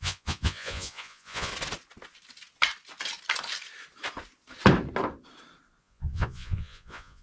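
Hands handling wooden cut-out discs and tools: scattered light knocks, scrapes and rustles, with sharper knocks about two and a half seconds in and again about four and a half seconds in.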